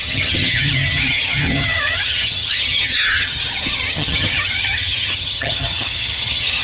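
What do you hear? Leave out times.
Baby long-tailed macaque crying in a string of high, wavering screams that glide up and down in pitch.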